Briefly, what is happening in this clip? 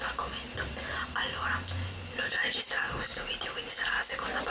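A woman whispering close to the microphone.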